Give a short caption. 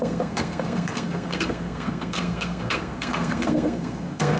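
Cables being handled and pushed through a plastic cable-entry frame on a metal control panel: irregular clicks and taps of plugs and cable jackets knocking against the frame and panel.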